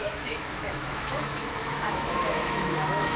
Sound effects > Human sounds and actions
MALLORCA BARRIO 07
Recorded around a mixed-use neighbourhood of Palma in the early evening. 4 lanes of traffic including busses driving by, the banging of flower market being dismantled can be heard sometimes. People talking etc. Recorded with a Zoom H6, compressed slightly
mallorca, background, foley, town